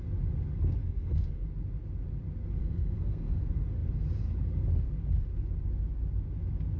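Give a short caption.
Steady low road and engine rumble heard inside a car's cabin while it drives in slow traffic, with a few faint clicks scattered through it.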